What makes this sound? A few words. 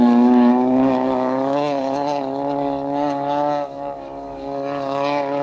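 rally car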